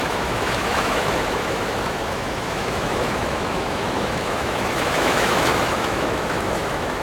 頭城鎮大坑里, Yilan County - Standing on the rocks
Standing on the rocks, Sound of the waves, In the beach, Hot weather
Zoom H6 MS+ Rode NT4
26 July 2014, ~18:00